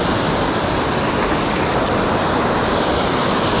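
Water rushing steadily over a low-head dam spillway.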